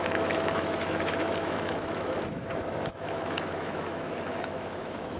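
An engine running steadily, a continuous hum with a noisy outdoor background, dipping briefly about two and a half seconds in.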